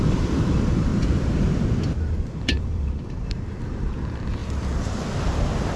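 Wind buffeting the microphone over the steady wash of surf breaking on the beach, with a sharp click about halfway through.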